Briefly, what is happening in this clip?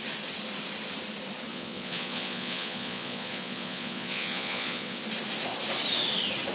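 Welding shop noise: a steady sizzling hiss typical of MIG welding arcs, broken by scattered knocks and clanks of steel parts.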